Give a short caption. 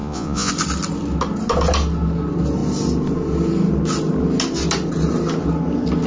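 Metal spoon and kitchen containers being handled, making a few scattered clinks and knocks.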